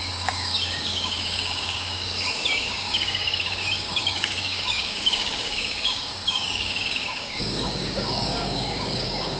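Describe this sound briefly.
African bushveld ambience: steady insect buzzing with birds calling in repeated short downward-sliding notes.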